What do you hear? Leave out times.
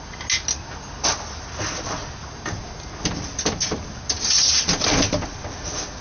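Scattered small clicks and taps of hand work on a Stihl S10 chainsaw, as nuts and washers are fitted onto its carburetor studs.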